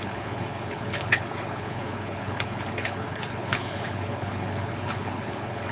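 Scattered light clicks and ticks of plastic twist-on wire nuts and stiff wires being handled and twisted together on a fluorescent fixture, over a steady low hum.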